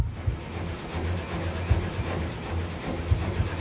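A mobile phone vibrating on a hard tabletop against another phone: a low buzzing rattle that comes and goes in pulses, with sharp clicks.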